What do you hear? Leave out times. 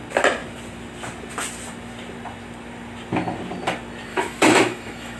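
Red plastic thermos flask and kitchen items being handled: a handful of separate knocks and clicks as the flask's lid is worked and things are set down on the counter.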